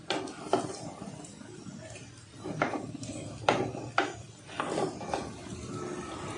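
Wooden spatula knocking and scraping against a clay cooking pot, about eight sharp knocks, as fried potatoes are lifted out. A faint sizzle of potatoes frying in mustard oil runs underneath.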